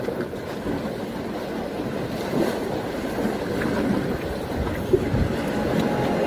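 Wind buffeting the microphone over a steady wash of sea surf.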